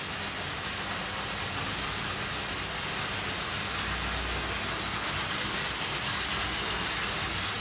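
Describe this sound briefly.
OO gauge model trains running: a steady whir of small electric motors and the rumble of metal wheels on rail.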